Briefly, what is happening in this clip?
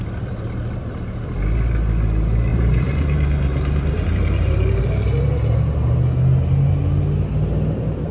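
1974 GMC Vandura van's engine running.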